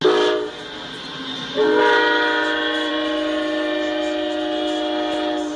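Amtrak GE P42DC Genesis locomotive's multi-tone air horn: a short blast, then a long blast of about four seconds, several tones sounding at once. The locomotive is sounding for the grade crossing it is passing, the short-then-long ending of the standard crossing signal.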